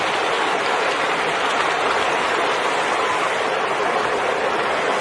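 Steady rush of shallow creek water running where the salmon are crossing, an even noise with no breaks.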